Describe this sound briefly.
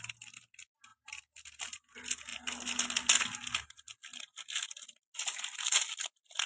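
Plastic snack wrapper being torn open and crinkled by hand, in irregular crackling bursts as a croissant is pulled out of the packet.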